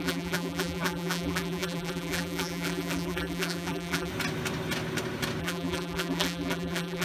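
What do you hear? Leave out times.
Arter A3-16 rotary surface grinder running, its belt- and gear-driven wheel grinding parts on the turning magnetic chuck under coolant: a steady machine hum with a rapid stream of ticks.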